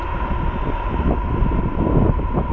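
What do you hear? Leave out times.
Boeing 777-200ER's two Pratt & Whitney turbofans at takeoff power as the airliner accelerates down the runway.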